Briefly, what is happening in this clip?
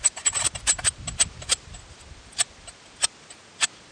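Knife working dry wood.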